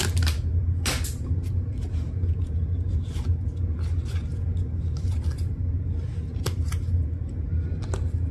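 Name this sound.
trading cards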